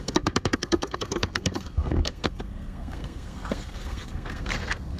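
Grip tape being worked onto a new skateboard deck: a quick run of scratchy strokes, about ten a second, for the first few seconds, then a thump and a few scattered scrapes.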